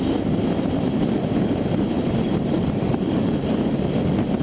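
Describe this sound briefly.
Steady rush of wind buffeting a car-mounted camera's microphone, mixed with tyre and road noise, as the car cruises along the highway.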